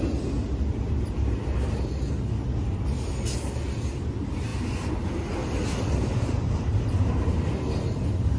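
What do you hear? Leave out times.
Double-stack intermodal freight train's well cars rolling past at close range: a steady, heavy rumble of steel wheels on rail.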